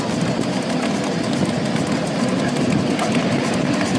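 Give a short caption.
Cars of a ride-on miniature railway rolling along the track.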